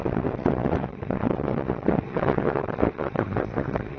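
Wind buffeting the microphone of a camera moving through a city street: an uneven rushing noise that keeps surging and dropping.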